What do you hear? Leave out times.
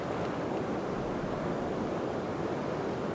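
The Ursul, a fast mountain river, rushing over its bed: a steady, even noise of running water that never lets up.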